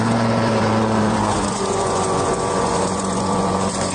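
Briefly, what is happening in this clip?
Snapper 82-volt cordless electric walk-behind mower running, its motor and spinning blade giving a steady hum as it cuts and mulches very long grass full of fallen leaves.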